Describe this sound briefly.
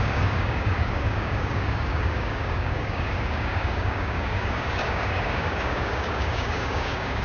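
Airbus A340-300's four CFM56 jet engines running at high power as the airliner rolls down the runway away from the listener.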